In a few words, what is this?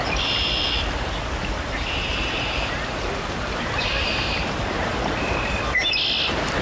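songbird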